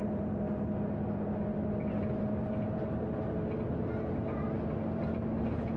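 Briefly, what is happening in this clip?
MAN NG273 T4 articulated bus's LPG engine and drivetrain, heard from inside the bus while pulling away.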